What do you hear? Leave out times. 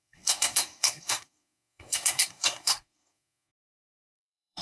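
Magnetic balls clicking together as small blocks of them are snapped onto a growing slab: quick clusters of sharp clicks with silence between.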